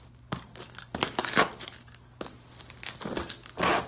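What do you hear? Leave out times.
Heavy leather boots stomping on and grinding the broken remains of an old tube radio on a concrete floor: irregular cracking, crunching and scraping of plastic and metal debris.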